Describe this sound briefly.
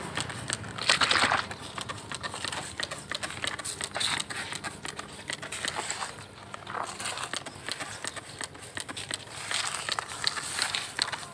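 Hand-held trigger spray bottle squeezed again and again, giving short spritzes onto grass, among faint rustling and crackling.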